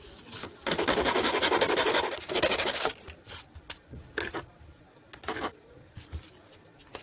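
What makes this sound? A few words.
hacksaw blade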